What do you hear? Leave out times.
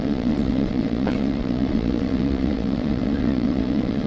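Trinity Railway Express commuter train running at speed, heard from inside a passenger car: a steady, even rumble with a faint constant hum over it.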